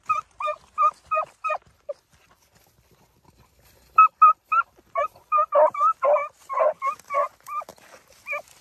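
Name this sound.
dog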